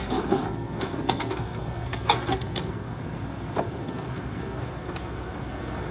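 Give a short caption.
Metal hand tools (screwdrivers, pliers, a hex key) clicking and clinking against each other and the plastic jug as they are slotted into its holders.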